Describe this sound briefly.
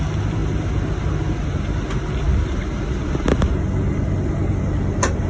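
Tour motor coach heard from inside the cabin: a steady engine and road rumble with a low drone.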